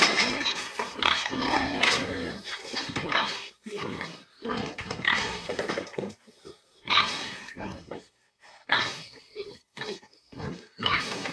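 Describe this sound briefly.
Domestic pigs, a sow with her piglets, calling in many short, irregular bursts.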